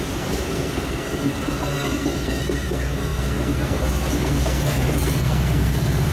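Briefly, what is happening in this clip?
Metra bilevel commuter train running past the platform, its wheels clattering on the rails and growing louder.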